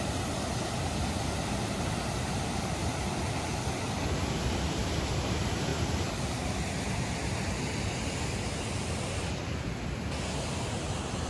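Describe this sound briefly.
River rapids rushing.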